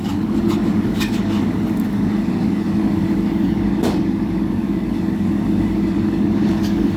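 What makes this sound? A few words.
backhoe loader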